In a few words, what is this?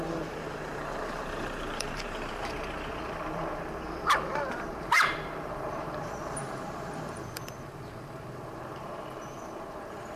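dog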